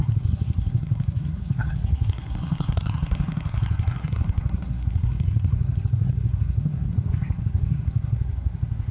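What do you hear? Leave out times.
Wild turkeys calling.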